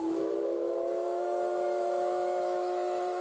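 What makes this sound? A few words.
steam whistle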